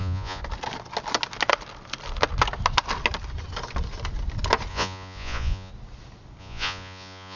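Hands working with small plastic fuel-filter parts: a quick, irregular run of clicks, taps and crinkles over a low rumble.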